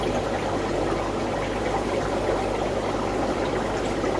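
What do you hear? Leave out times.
Steady bubbling and trickling of aquarium water, with a faint low hum beneath and small scattered ticks.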